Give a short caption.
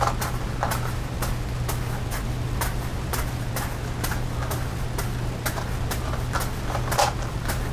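Irregular plastic clicking and clacking of a Gigaminx puzzle's layers being turned by hand, mixed with soft taps of a juggling ball being caught.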